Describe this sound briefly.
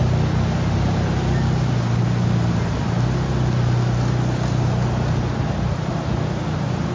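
Street traffic on a wet road.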